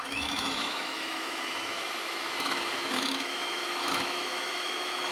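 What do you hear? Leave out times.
Electric hand mixer whipping fresh cream in a glass bowl: a steady motor whine with scattered sharp clicks.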